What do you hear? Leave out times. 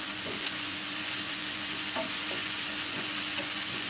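Chopped red onions sizzling in coconut oil in a non-stick frying pan, sautéing over a low flame.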